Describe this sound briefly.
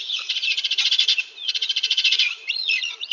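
Vulturine guineafowl calling repeatedly.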